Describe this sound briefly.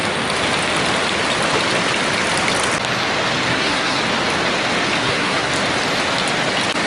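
Steady, even rush of a fast-flowing mountain river, an unbroken noise that neither rises nor falls.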